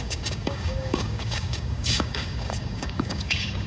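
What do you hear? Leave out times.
Tennis rally.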